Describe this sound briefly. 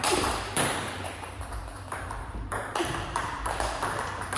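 Table tennis balls being hit in a fast multiball drill.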